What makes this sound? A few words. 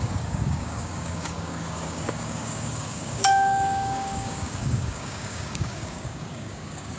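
road traffic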